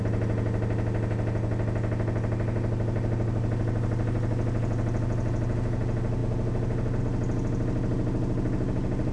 Sound effects > Other mechanisms, engines, machines
washing machine centrifugation phase
A washing machine during its final centrifugation phase, recorded at various angles while staying some time in each position. Might have other noises near the end. Recorded with Zoom H2.
centrifugation, centrifuge, machine, washing